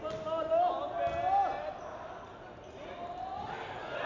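Volleyball being struck during a rally in an indoor hall: a couple of sharp hits of the ball, under voices shouting.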